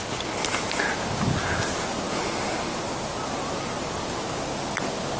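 Mostly quiet open-air background with a faint click about half a second in: a putter striking a golf ball on the green. A single sharp click comes near the end.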